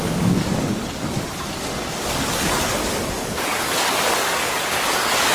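Wind blowing across the microphone over water lapping, a steady noise that turns a little hissier about three and a half seconds in.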